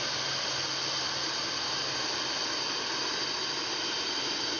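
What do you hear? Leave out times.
Saab SK 37E Viggen's Volvo RM8 turbofan running at low taxi power.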